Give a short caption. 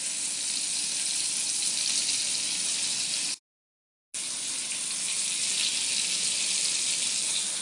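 Food sizzling as it fries in hot oil, a steady crackling hiss. It comes in four cut-together stretches, each broken off by a short moment of silence, and the last stretch is quieter.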